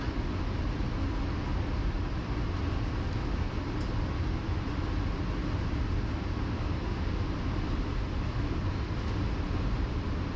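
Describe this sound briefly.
Interior sound of a JNR 113 series electric train heard from just behind the driver's cab: a steady low rumble throughout.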